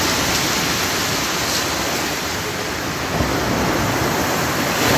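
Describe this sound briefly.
Surf washing onto a beach in slow swells.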